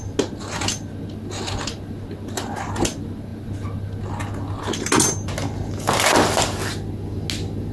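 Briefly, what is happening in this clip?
Scattered knocks and clinks of pastry work on a wooden board: a wooden rolling pin rolling and set down, and a metal tart tin handled as the dough is rolled and trimmed, over a low steady hum.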